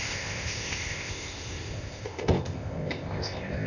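Steady hiss of food cooking in covered pans on an electric stove, with a few light clicks of lids or utensils about halfway through.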